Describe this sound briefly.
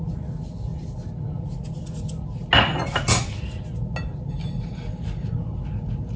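Ceramic dishware clinking.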